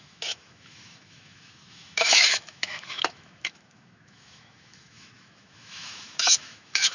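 Metal spoon scraping and clinking against a camping cooking pot and a steel bowl while curry is served onto rice: a few short scrapes, the loudest about two seconds in and again near the end.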